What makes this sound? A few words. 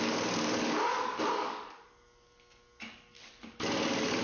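impact wrench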